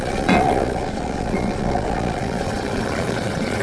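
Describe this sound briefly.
Spiced fish curry sizzling and bubbling in a stainless steel pot, stirred with a wooden spoon.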